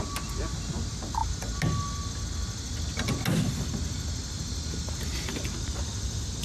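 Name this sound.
insects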